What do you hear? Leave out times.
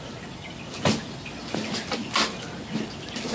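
Scattered light taps and clicks of a kitten batting and pouncing on a toy on a string.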